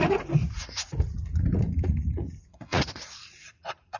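Low rumbling and rustling inside a car's cabin, with one sharp, loud knock about three seconds in and a few faint clicks after it.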